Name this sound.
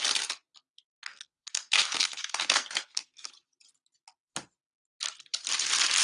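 plastic wrapper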